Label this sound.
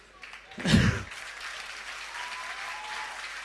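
audience applause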